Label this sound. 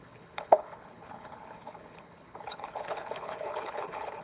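straw sipping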